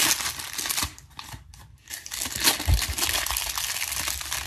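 Clear plastic wrapping crinkling and rustling as it is worked off a watch by hand, with a short quieter pause about a second in.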